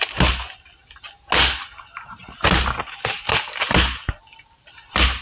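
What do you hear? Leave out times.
An Asian elephant feeding.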